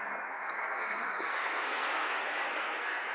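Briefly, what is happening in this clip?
Steady hiss of small waves washing onto the shore, mixed with wind.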